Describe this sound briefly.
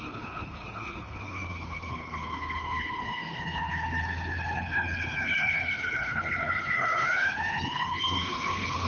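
FDNY fire truck's siren wailing as it approaches through traffic.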